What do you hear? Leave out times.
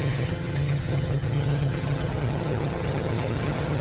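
Ford 8N tractor's four-cylinder gasoline engine running steadily and strong, just started after a fresh ignition tune-up with new points, condenser, rotor, coil and spark plugs.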